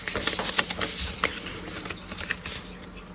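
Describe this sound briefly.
Paper banknotes being handled and counted by hand.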